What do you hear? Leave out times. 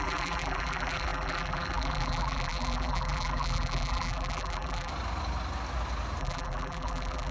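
Diesel city bus engine running as the bus pulls away from its stop and drives off, a steady low rumble.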